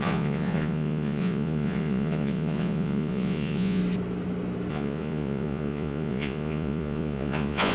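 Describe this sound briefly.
Hard plastic knocks and clicks as a Roomba s9+ robot vacuum and its Clean Base dock are set down and plugged in.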